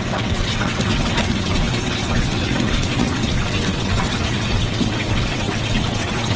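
Steady splashing of water pouring from the aquaponic grow bed's drain line into the sump tank.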